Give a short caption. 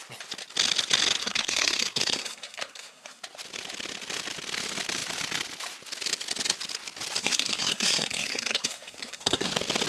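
Hand drywall saw rasping through double-layered gypsum plasterboard in quick, uneven strokes.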